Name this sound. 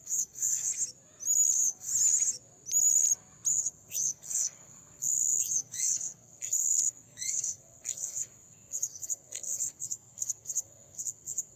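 hanging parrot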